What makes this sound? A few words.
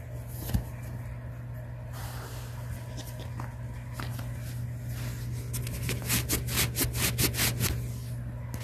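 rustling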